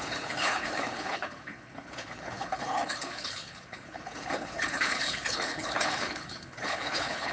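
Samsung SE130 LCM-2 excavator's steel tracks clanking and grinding on concrete as the machine turns, over the steady rumble of its running engine.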